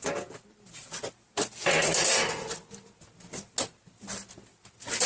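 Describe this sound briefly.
Metal popcorn tin used for charring cloth being pried open and its lid lifted off: a series of scrapes, clanks and knocks of thin sheet metal.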